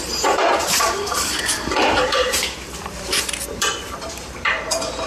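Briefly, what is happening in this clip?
Irregular metallic clinks, taps and scrapes of hand tools working plaster on a ceiling cornice.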